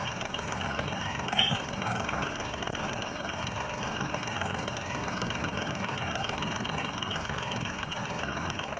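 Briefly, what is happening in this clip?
Tractor engine running steadily while a rooster crows and hens cluck.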